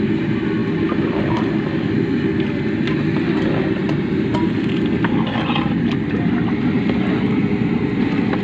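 Steady roar of a high-pressure LPG burner firing under a large cooking pot, with a few faint clicks over it.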